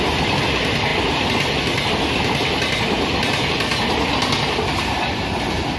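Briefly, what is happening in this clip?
Bangladesh Railway Intercity passenger coaches passing close by at speed, their wheels clattering over the rail joints.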